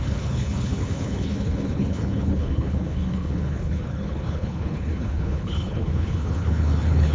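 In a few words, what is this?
rumble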